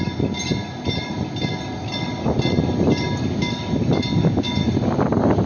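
Level-crossing warning bell ringing in a steady rhythm of a little under two strokes a second, over the rumble of a VR diesel locomotive crossing the road. The bell stops about four and a half seconds in, and the locomotive's rumble grows louder toward the end.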